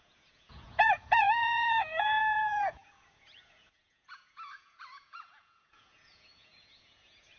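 A rooster crowing once, a long cock-a-doodle-doo about half a second in, followed by small birds chirping faintly.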